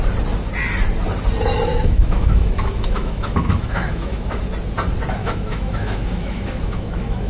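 Vegetables being cut by hand: irregular light clicks and knocks, thickest between about two and a half and five and a half seconds in.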